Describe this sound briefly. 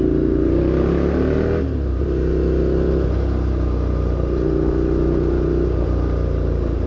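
Ducati Scrambler Nightshift's air-cooled L-twin, fitted with an aftermarket Orion exhaust and with its catalytic converter removed, heard from the saddle while riding.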